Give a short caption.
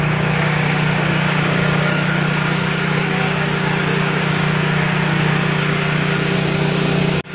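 KD 500 WG mini rice mill running steadily under load, milling paddy into white rice: a loud, even mechanical drone and hiss with a steady low hum.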